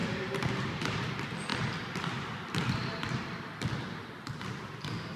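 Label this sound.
impacts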